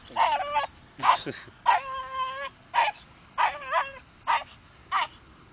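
A dog whining and yipping over and over: short, high, wavering cries about once or twice a second, with one longer held whine about two seconds in.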